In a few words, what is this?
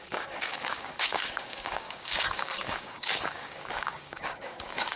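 footsteps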